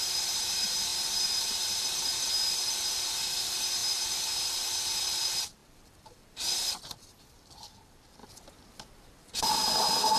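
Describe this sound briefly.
Flex-shaft drain-cleaning machine's motor spinning its cable inside a clogged sink drain pipe, with a steady whine.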